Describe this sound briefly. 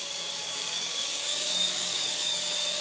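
Electric RC helicopter flying.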